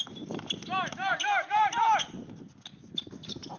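Basketball sneakers squeaking on a hard outdoor court: a quick run of short, high squeaks, loudest from about a second in for about a second, over the scuffing and knocking of players moving.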